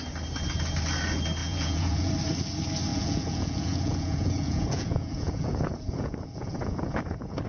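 Fishing boat's engine or deck machinery running with a steady low hum while a full net is hoisted aboard. About five seconds in, the hum drops away and wind noise with irregular crackles takes over.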